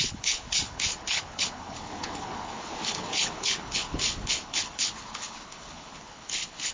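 Small wire brush scrubbing rust and grime from a cooling fan's hub around the motor shaft, in quick back-and-forth strokes about four or five a second. It pauses briefly twice.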